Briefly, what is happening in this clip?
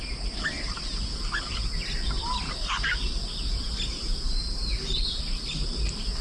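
Steady high-pitched insect drone, with many short bird chirps and calls over it and a rapid trill early on.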